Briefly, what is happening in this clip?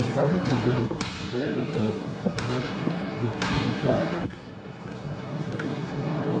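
Indistinct voices talking in a large room, with a few sharp clicks and knocks.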